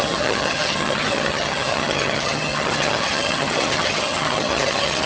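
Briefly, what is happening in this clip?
Double-stack intermodal container cars of a freight train rolling past close by: a loud, steady sound of steel wheels on rail, with a faint steady whine running through it.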